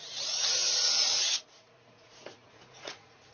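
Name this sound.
power drill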